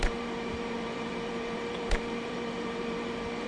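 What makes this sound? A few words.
RF meter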